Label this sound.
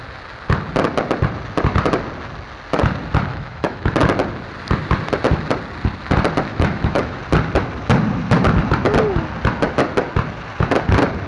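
fireworks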